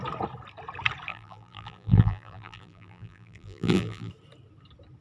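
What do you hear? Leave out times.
Small waves lapping and slapping irregularly against the side of a small wooden outrigger boat, with a few dull low thumps.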